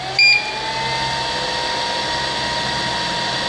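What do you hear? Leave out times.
3D vacuum sublimation heat press starting its cycle.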